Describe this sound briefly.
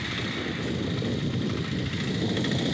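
Motorcycle riding along a rain-soaked, flooded road: engine running under a heavy, steady rumble of wind on the microphone, with a hiss of tyres on the wet surface.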